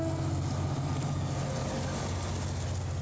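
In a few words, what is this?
diesel locomotive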